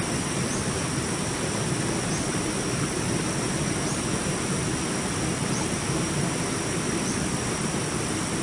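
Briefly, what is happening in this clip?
Steady rush of water over rocks in a small stream's rapids.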